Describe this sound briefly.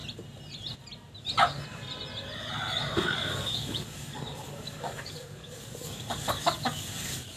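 Newborn country-breed chicks peeping steadily with many short high chirps, while the mother hen gives a few low clucks.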